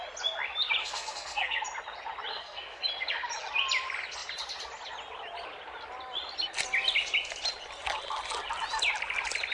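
Several songbirds chirping and singing over one another in quick, varied phrases of whistles and short notes, with a rapid trill near the end.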